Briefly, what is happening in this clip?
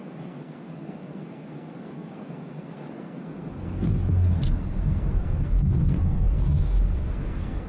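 Low vehicle rumble heard from inside a car's cabin.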